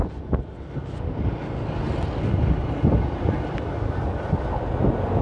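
Steady low rumble of a moving vehicle and road traffic, with wind buffeting the microphone and scattered small knocks.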